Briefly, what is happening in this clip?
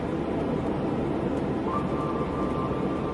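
Steady road and tyre noise of a car driving on a rain-wet road, heard from inside the cabin.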